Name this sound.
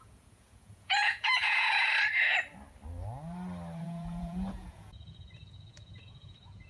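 rooster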